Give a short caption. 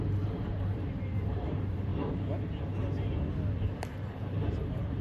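Outdoor field ambience of a vintage base ball game: a steady low rumble with scattered distant voices of players and spectators.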